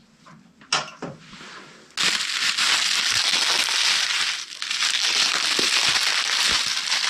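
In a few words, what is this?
plastic wrap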